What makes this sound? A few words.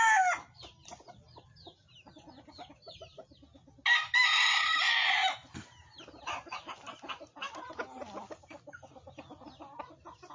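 rooster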